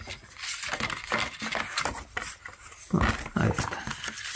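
Paper leaflet and plastic DVD case being handled: soft rustling and small irregular clicks, with one louder knock about three seconds in.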